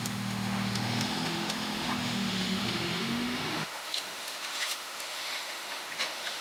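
A steady low hum for about four seconds that cuts off abruptly, then quiet eating sounds: a fork clicking against a clear plastic bowl and chewing.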